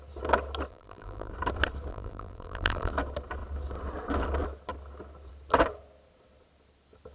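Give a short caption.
Mountain bike riding over a gravel trail, heard through a mounted action camera: a low rumble of wind and rolling tyres with sharp knocks and rattles as the bike jolts.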